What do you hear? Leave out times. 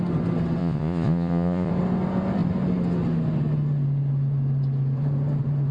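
A sports car's engine pulling on a track lap, heard from inside the car.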